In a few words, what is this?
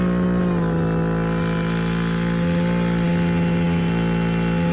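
brush cutter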